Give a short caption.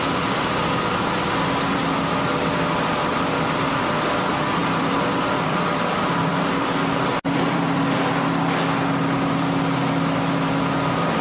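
Millet milling plant machinery running.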